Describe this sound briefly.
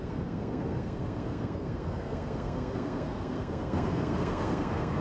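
Steady rushing noise of wind on the microphone over the churning white wake of the Benchijigua Express fast ferry as it pulls away under power.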